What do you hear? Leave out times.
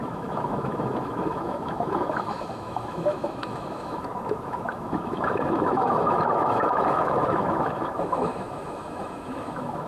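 Scuba diver breathing through a regulator underwater, heard muffled through the camera housing.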